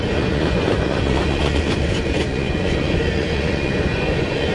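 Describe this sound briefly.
Empty covered hopper cars of a freight train rolling past: a steady rumble of steel wheels on rail, clickety-clack over the rail joints, and a thin high ringing tone from the wheels.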